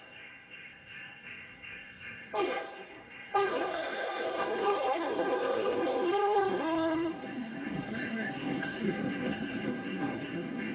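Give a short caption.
Freight locomotive air horns sounding a series of long blasts and one shorter blast, over grade-crossing bells ringing and the rumble and clatter of freight cars rolling past.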